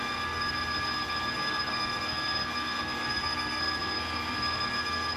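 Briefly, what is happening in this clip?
Piper Cherokee's engine and propeller running steadily in flight, heard from inside the cabin, a constant noise with several steady high tones over it.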